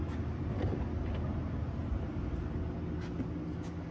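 Steady mechanical hum of a parking garage, with one sharp click about a second in as the Tesla Model 3's flush door handle is pressed and the door unlatches, followed by a few faint knocks as someone gets into the car.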